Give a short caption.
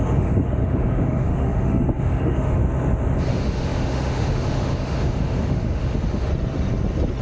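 Tractor engine running steadily under load while pulling a field implement, heard from the cab roof.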